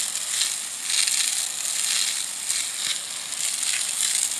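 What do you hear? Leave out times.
Garden hose spray nozzle shooting a jet of water onto a clay-caked quartz crystal cluster and the concrete around it: a steady hiss and spatter that comes on suddenly and rises and falls a little as the jet moves over the rock.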